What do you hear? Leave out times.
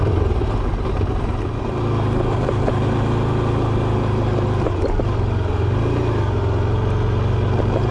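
Motorcycle engine running steadily under way, its pitch shifting a little as the throttle changes, with a couple of brief knocks from the ride over rough ground.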